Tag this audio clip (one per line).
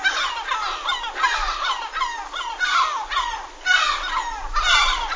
Portugal
Creative-Europe
field-recording
Port
water
seaguls
Alentejo
soundscapes
residency
Sines
seagul